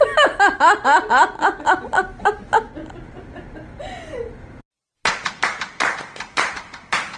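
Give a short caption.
A person laughing in short bursts.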